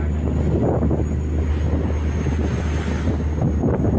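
Fishing trawler's engine running with a steady low hum, under gusts of wind on the microphone and the rush of rough sea, which swells about a second in and again near the end.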